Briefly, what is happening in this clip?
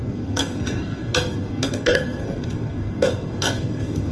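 Metal spoon knocking and scraping inside a glass grinder jar while scooping out freshly ground green chilli-and-coriander paste: a dozen or so sharp, irregular clinks, several with a short glassy ring.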